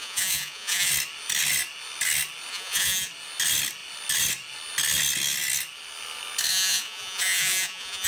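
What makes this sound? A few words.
angle grinder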